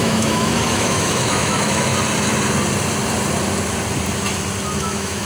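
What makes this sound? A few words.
truck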